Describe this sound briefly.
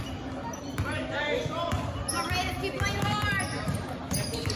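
A basketball being dribbled on a hardwood gym floor during a game, with repeated bouncing thuds and people's voices echoing around the gym.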